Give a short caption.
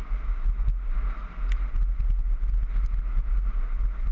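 Wind buffeting a helmet-mounted camera's microphone as a downhill mountain bike descends a rough dirt trail, a steady low rumble with scattered rattles and knocks from the bike and camera over the bumps, a couple of sharper clicks among them.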